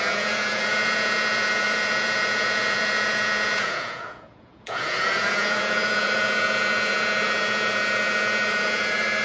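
ElectroSky portable bucket washing machine's 350-watt motor running dry in the air, its black wash disc spinning with a steady hum and whine that rises in pitch as it spins up. It winds down and stops about three and a half seconds in, then is switched on again about a second later and spins back up.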